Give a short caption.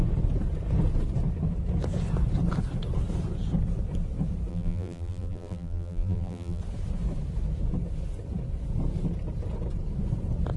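Low, steady rumble of a car driving slowly over a potholed, muddy dirt road, heard from inside the cabin.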